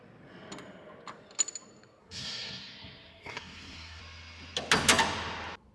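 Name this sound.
cordless drill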